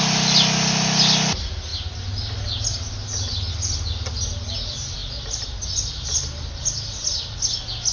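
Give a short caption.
Small birds chirping repeatedly, short high calls throughout, over a steady hiss and a low hum.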